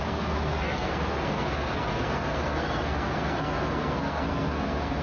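NASCAR stock cars running on the speedway, a loud steady wash of engine noise that swells in at the start and holds.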